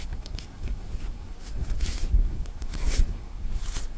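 Footsteps crunching through dry leaves, twigs and brush on a woodland trail, one crunch about every second, over a steady low rumble.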